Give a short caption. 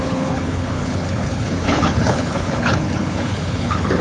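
JCB JS-series tracked excavator's diesel engine running steadily under load while its bucket digs and scrapes into a rocky slope. About a dozen irregular sharp knocks and clatters of stone striking the bucket and falling rock.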